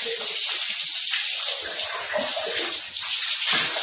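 Water running and splashing steadily while a cocker spaniel is bathed and rinsed with a plastic mug.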